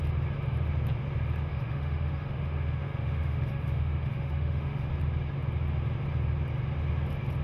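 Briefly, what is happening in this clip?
DD14 rotary snowplow locomotive's diesel engine running steadily with a low, even throb.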